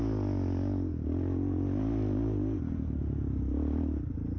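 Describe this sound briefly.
Yamaha Raptor quad's engine running hard through a race, heard from the rider's seat.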